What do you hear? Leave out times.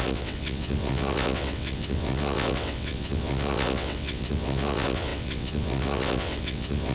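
Rain on a car windscreen and the sweep of the windshield wipers, heard from inside the car, with a steady low rumble of the car underneath.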